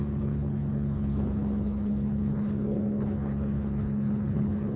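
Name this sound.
paramotor engine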